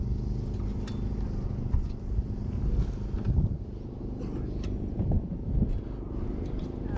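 Plastic and wooden clothes hangers clicking and sliding along a rail as jumpers are flicked through by hand, a few sharp clicks over a steady low hum.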